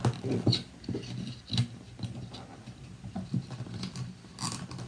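Scattered small clicks and scrapes of thin, sturdy wire being bent and twisted by hand onto a wooden sign's hanging screws, over a low steady hum.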